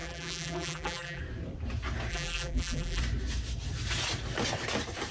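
Sheets of paper and an envelope rustling and sliding as they are handled and shuffled, in short soft bursts with a few sharper crinkles.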